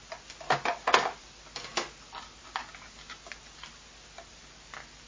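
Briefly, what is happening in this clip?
Scattered light clicks and taps of a paper feather being die-cut: the thin metal die, cardstock and plastic cutting plates handled and run through a die-cutting machine.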